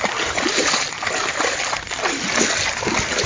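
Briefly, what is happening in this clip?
Continuous irregular splashing of legs wading through shallow floodwater, as a dog trots along the flooded lane.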